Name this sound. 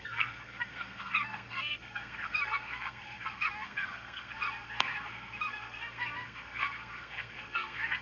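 geese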